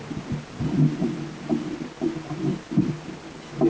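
Muffled, indistinct low voice murmuring in a room, with a couple of soft low knocks near the end.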